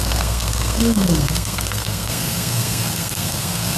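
A bánh xèo (Vietnamese rice-flour crepe) frying in oil in a pan, with a steady sizzle and scattered small crackles as it crisps.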